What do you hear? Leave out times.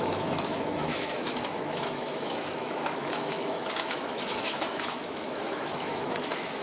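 Horizontal rotary carbonization furnace machinery running: a steady motor and gearbox hum with continuous irregular rattling and clatter from the turning drum and its drive.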